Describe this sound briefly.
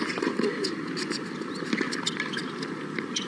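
Tennis rally on a hard court.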